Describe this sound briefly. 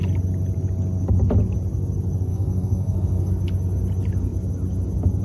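Kayak paddling on calm water.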